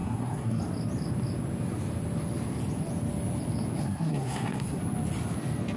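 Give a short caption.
Crickets and other insects trilling steadily at a high pitch.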